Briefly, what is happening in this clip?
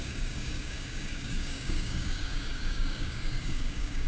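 Wind buffeting the microphone in a steady low rumble, over a continuous hiss of fire-hose spray from crews knocking down a fuel-pit fire.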